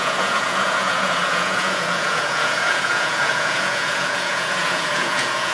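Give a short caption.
Model railway goods train running on its track: the steady running noise of the locomotive and wagon wheels on the rails, with a few sharp clicks along the way.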